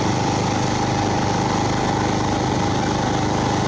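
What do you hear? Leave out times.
Small petrol engine of a portable generator running steadily at constant speed, a loud even hum with a steady whine on top.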